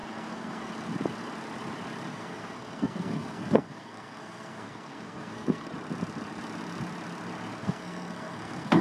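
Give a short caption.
Semi truck engine idling steadily.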